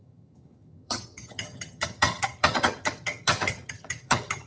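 Fork beating a raw egg in a ceramic bowl: rapid clinking of the fork against the bowl, several strikes a second, starting a little over half a second in.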